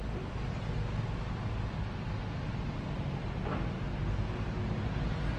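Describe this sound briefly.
Caterpillar hydraulic excavator's diesel engine running steadily while working.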